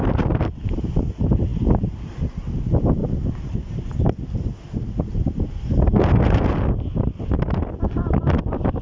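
Strong tropical-cyclone wind buffeting the microphone in uneven gusts, the heaviest gust about six and a half seconds in.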